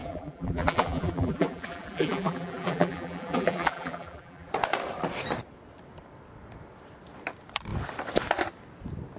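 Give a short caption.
Skateboard wheels rolling on concrete, with repeated sharp clacks and slaps of the board hitting the ground.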